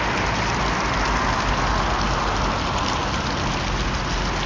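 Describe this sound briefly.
Tesla cars sliding across a wet skid plate, their tyres hissing through the water spray over a steady low rumble.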